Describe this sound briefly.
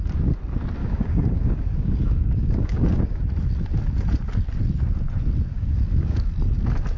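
Heavy wind buffeting on a helmet camera's microphone as a mountain bike descends a dirt and gravel trail at speed, with tyre rumble and scattered knocks and rattles from the bike over stones and bumps.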